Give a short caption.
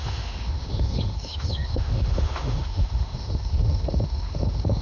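Outdoor ambience: a continuous low rumble of wind on the microphone, with scattered clicks and rustles from handling the phone and stepping about. A faint steady high tone runs underneath.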